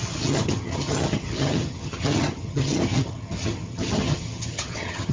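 Soft, repeated rubbing strokes, about two a second, as a surface is wiped by hand with a cloth.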